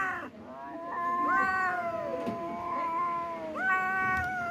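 Cats yowling in long, drawn-out calls that sometimes overlap, one after another.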